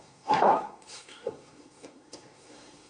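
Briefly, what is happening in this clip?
Kitchen cupboard being wiped out with a cloth.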